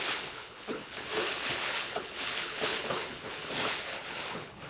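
Thin plastic shopping bag rustling and crinkling in repeated bursts as it is rummaged through.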